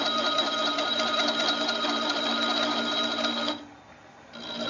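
A machine tool cutting the teeth of a large steel gear with a single-point cutter: a fast, even mechanical clatter over a steady whine. The sound drops away for under a second about four seconds in, then returns.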